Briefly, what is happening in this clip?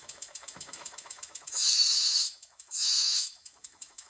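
Fleischmann 122/3 toy steam engine running on compressed air, its cylinder exhaust beating at a quick, even rate.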